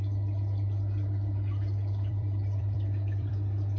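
Steady low electrical hum at one unchanging pitch, with faint dripping and trickling water under it.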